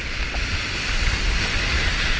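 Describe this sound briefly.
Whitewater of a class V rapid rushing and foaming around a kayak, with splashes and short low thumps as the boat and paddle hit the water.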